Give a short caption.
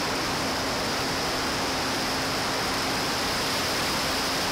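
Onboard audio from a J-Power Sky Surfer RC plane in flight: loud, steady wind rush over the small camera's microphone.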